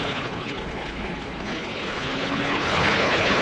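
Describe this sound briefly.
DAF truck's diesel engine running as the truck drives slowly, heard from inside the cab as a steady hum under dense road and engine noise.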